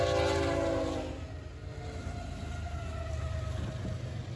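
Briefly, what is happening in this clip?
Florida East Coast Railway GE ES44C4 freight locomotive's horn sounding three long blasts, the last two close together, over the low rumble of the approaching train.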